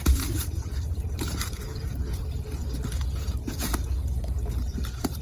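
Stones being set and stepped on in a shallow creek: a sharp clack of rock on rock about a third of half a second in, then a few lighter knocks, over a steady low rumble.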